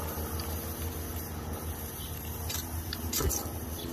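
Coleman Peak 1 liquid-fuel stove hissing faintly under pump pressure. About three and a half seconds in, a ferro rod is struck and the burner lights with one sharp burst on the first strike.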